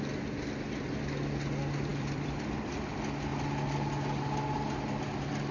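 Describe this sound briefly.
Portable steam engine running, its flywheel driving a long flat belt to a threshing machine: a steady mechanical hum with faint, regular ticking over it.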